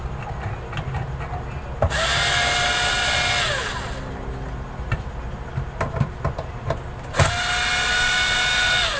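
Electric screwdriver running twice, each time for about two seconds: the motor starts suddenly at a steady pitch and winds down in pitch when released, backing out screws while the amplifier is being taken apart.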